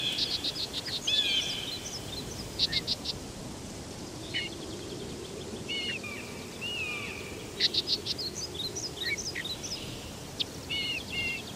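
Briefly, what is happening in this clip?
Several birds singing and calling: short chirps, whistled slides and quick trills, overlapping and coming and going with brief lulls.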